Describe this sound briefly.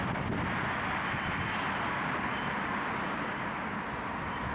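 Road traffic with tyre and engine noise from passing cars and buses.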